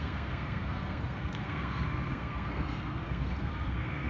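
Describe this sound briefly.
Steady low rumble of a distant approaching ZCU-30 diesel-electric locomotive, with no sudden sounds.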